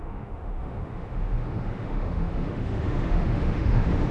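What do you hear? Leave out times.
A deep, rushing rumble of noise that swells steadily louder, its hiss spreading higher as it grows.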